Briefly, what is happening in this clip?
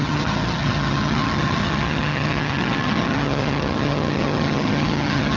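A small engine running steadily.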